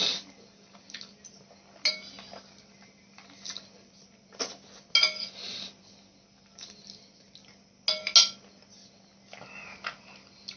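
Metal fork clinking and scraping against a plate as food is scooped up, a string of sharp ringing clinks at uneven intervals, the loudest pair about seven and a half seconds in.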